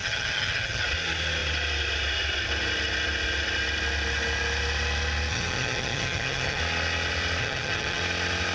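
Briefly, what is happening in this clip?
Air-cooled 1200cc Volkswagen flat-four of a Formula Vee racing car at full throttle, heard from onboard.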